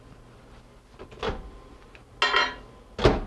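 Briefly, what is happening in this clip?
Microwave oven door being handled: a few knocks and clunks from the latch and door as it is opened and shut.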